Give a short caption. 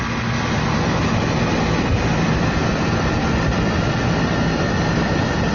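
Outdoor air-conditioner condensing units running: first a steady compressor hum with the fan.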